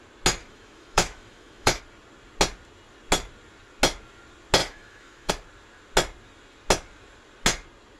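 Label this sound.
hammer on anvil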